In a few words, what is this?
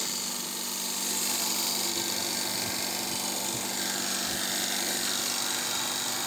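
refrigeration compressor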